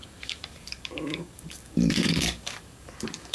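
Small plastic clicks and crinkles as a ranch dip cup is handled and its peel-off lid pulled back, with a brief louder burst a little past halfway.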